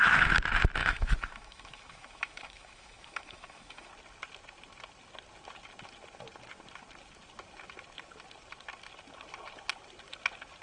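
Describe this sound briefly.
Underwater sound through a GoPro's waterproof housing.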